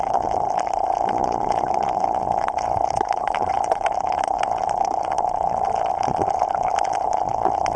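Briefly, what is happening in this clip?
Underwater sound picked up by a camera: a steady muffled rush of water with many scattered clicks and crackles.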